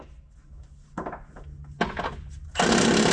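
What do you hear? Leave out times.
Hand tools clanking and knocking on metal engine parts of a Cat 3406B diesel under teardown, a few strikes ringing briefly.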